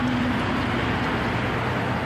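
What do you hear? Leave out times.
Urban park ambience: a steady wash of distant road traffic.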